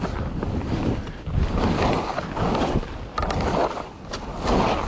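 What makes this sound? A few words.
skis on snow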